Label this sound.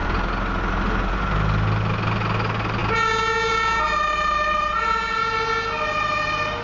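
fire engine siren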